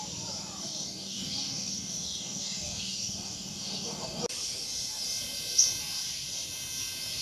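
Outdoor ambience of a riverbank: a steady high insect drone with faint distant voices underneath. It changes abruptly about halfway through, and a short high chirp sounds about six seconds in.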